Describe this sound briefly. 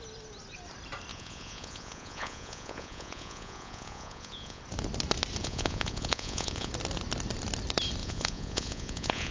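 A fly buzzing close by in two passes, with small birds chirping in the background.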